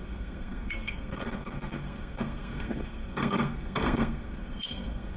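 Light clicks and scrapes of a field-stripped Sig Sauer SP2022 pistol's slide and barrel being handled and turned over, with a sharper click about four and a half seconds in.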